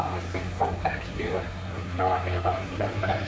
Silverstone Circuit, Towcester, UK - british motorcycle grand prix 2021 ... moto three ...
moto three free practice two ... maggotts ... dpa 4060s to Zoom H5 ...